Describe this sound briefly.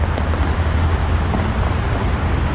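Steady rushing noise of the rain-swollen LA River flowing through its concrete flood channel, mixed with a low traffic rumble from a road bridge.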